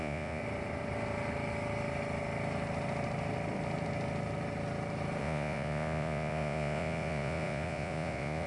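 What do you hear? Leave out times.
Bruce SGV-400 vibratory pile hammer running while it drives a steel sheet pile, a steady loud mechanical drone mixed with the engine of its hydraulic power pack.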